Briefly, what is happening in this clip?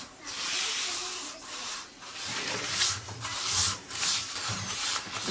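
A rubber-gloved hand scrubs a gritty paste of coffee grounds, baking soda and liquid soap over the burnt underside of a pan, making a rasping scrub in repeated back-and-forth strokes.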